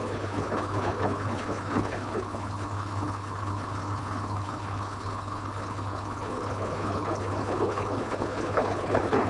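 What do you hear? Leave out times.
Candy RapidO front-loading washing machine tumbling its drum during the first rinse. Water sloshes and splashes at irregular intervals as the wet laundry is lifted and dropped, over a steady low hum.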